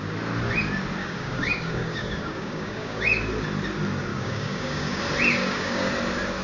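Cockatiel calling: five short rising chirps spaced one to two seconds apart over a steady low background rumble. These are the calls of a male coaxing his mate into the nest box.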